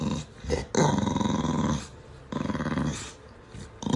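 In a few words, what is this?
dog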